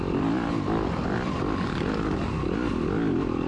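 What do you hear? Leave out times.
Dirt bike engine racing through the woods, its pitch rising and falling over and over as the rider works the throttle and shifts. It is heard up close from an onboard camera.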